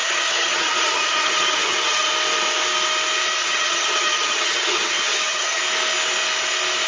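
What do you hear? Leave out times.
Electric power drill running at speed with its bit pressed into a smartphone's glass screen, a steady high motor whine.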